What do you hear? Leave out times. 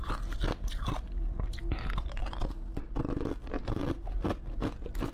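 Clear ice cubes being bitten and crunched between the teeth, picked up close by a clip-on microphone: a rapid, continuous run of sharp cracks.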